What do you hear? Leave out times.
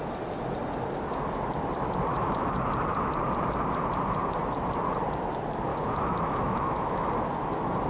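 A watch ticking in a rapid, even rhythm over a steady rushing background noise.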